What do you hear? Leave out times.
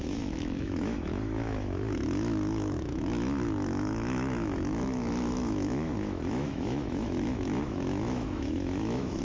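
Dirt bike engine heard from on board, revving up and down continuously as the bike is ridden through deep sand ruts and berms.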